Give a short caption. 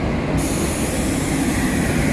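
SNCF Regio 2N double-deck electric train running along the platform and pulling away.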